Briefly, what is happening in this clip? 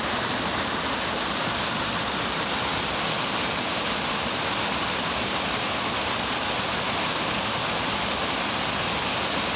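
Water pouring over a small concrete weir, a steady rushing splash.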